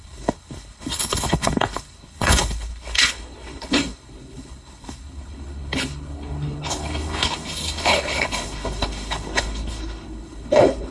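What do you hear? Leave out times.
Hands handling toy packaging: paper and plastic wrapper rustling and tearing, with scattered clicks and a few sharp knocks of a plastic egg shell.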